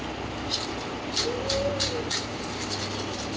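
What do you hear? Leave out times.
Chekkalu (rice-flour crackers) deep-frying in hot oil, sizzling with scattered sharp crackles and a low steady hum.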